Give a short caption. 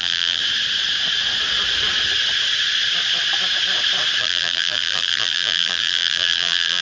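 Steady insect chorus, a continuous high drone that does not let up.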